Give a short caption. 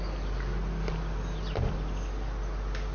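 Birds chirping faintly in the background over a steady low hum.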